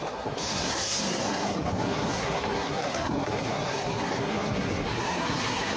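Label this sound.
train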